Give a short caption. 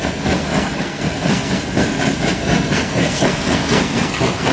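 Heavy diesel machinery at a stone-crushing site: a mobile crusher and large excavators running as one steady, deep drone. Over it runs a continuous rattling clatter of rock being fed and crushed.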